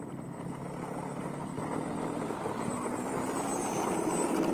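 Xfly Twin Nova RC plane's twin electric motors and propellers buzzing as it taxis on the ground, growing steadily louder as it comes closer.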